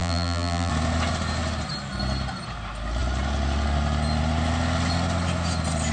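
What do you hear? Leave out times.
Crawler bulldozer's diesel engine working under load as the dozer pushes soil, its pitch rising and falling with the work. The sound dips briefly a few times.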